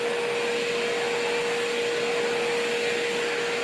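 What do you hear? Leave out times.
Kärcher KNT 4 wet/dry shop vacuum running steadily, its floor nozzle being pushed over a shag rug: a continuous rushing noise with a steady whine.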